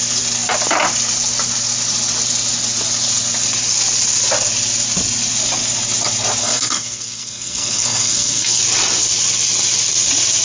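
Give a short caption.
Pork chops sizzling steadily in a frying pan.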